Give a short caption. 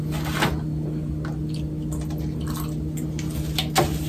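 Concrete mix and water being stirred in a plastic cup: quick, repeated scraping and tapping of the stirrer against the cup.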